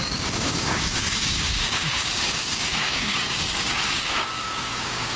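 Adam's handheld mini air cannon, a 1200-watt electric forced-air car dryer, blowing through its crevice nozzle: its motor whine rises as it spins up, under a steady rush of air. About four and a half seconds in, the air rush drops and the whine falls away as the motor winds down.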